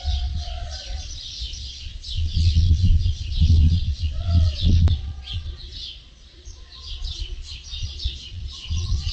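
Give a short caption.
Many small birds chirping rapidly and continuously in a dense chorus.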